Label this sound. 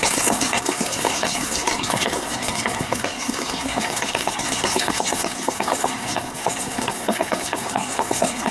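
liquid pouring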